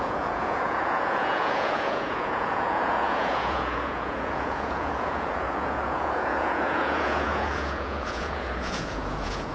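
Steady road and engine noise of a moving vehicle, heard with a covered microphone, with a low engine hum joining about halfway through and fading near the end.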